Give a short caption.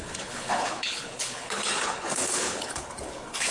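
Metal parts clanking and knocking on a steel workbench.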